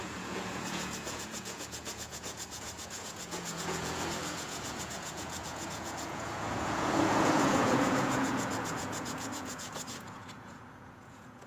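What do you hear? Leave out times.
A motorcycle gear position indicator switch rubbed back and forth by hand on sandpaper held flat, lapping its pitted copper contact face smooth.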